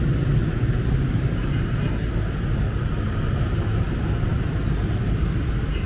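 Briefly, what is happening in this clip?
City street traffic: motorcycles, cars and motorized tricycles run past with a steady engine and tyre rumble.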